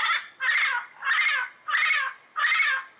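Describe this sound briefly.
Yellow-headed amazon parrot calling.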